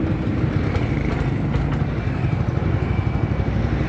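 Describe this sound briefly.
Honda GX200-type single-cylinder petrol engine on a two-wheel hand tractor running steadily just after being pull-started.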